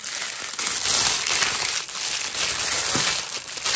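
Clear cellophane wrapping around an Easter egg crinkling steadily as it is pulled open by hand.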